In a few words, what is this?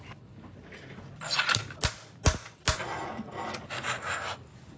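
power drill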